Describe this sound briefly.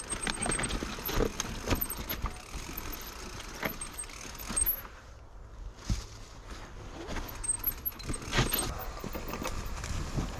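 Mountain bike descending a steep, rocky trail: tyres running over stones and roots, with many sharp knocks and clicks from the bike as it hits obstacles.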